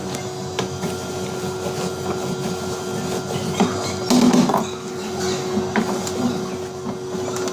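Light handling and wiping noises on the plastic lid and body of a Sunsui semi-automatic washing machine, with a short clattering knock about four seconds in, over a faint steady hum.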